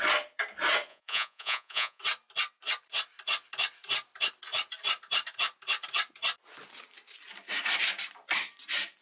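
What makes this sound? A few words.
rust scraping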